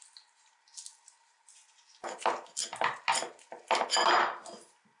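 Rusty old adjustable wrench being worked apart by hand: its sliding jaw is pushed along the threaded screw and guide rods, metal scraping and clinking on metal in a run of strokes about three a second. The strokes start about one and a half seconds in.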